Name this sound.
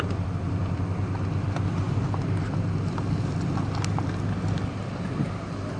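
radio static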